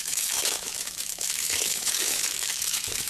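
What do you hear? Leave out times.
Plastic wrap on a sealed trading-card box crinkling and tearing as it is handled and pulled open by hand.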